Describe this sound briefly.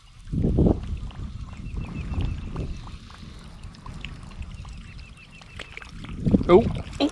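A fishing reel winding a topwater lure back across the surface, with a faint, evenly repeating tick, over low rumbling gusts.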